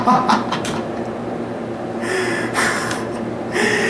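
A man laughing: a few quick laugh pulses in the first half second, then two long, breathy exhaled laughs a little past the middle.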